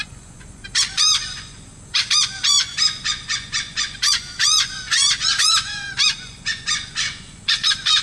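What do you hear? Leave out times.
Malabar pied hornbill calling.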